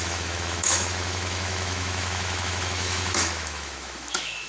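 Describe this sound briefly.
Old Thai-made electric fan motor running with its blade fitted: a steady electrical hum and rush of air, broken by a few sharp clicks.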